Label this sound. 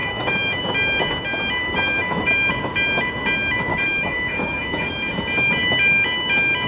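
steam train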